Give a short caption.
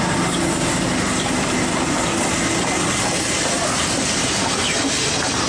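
Steam-hauled train of old passenger coaches rolling past, its wheels clicking over the rail joints over a steady hiss of steam and running noise.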